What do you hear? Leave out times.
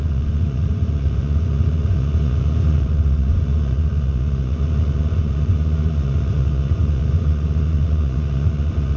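Cessna 172's piston engine and propeller droning steadily in cruise, heard from inside the cabin.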